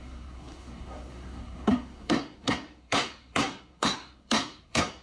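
Mallet tapping the maple arm of a Windsor rocker down onto its spindles and sockets during a dry fit: about eight sharp wooden knocks, evenly spaced a little under half a second apart, starting about two seconds in.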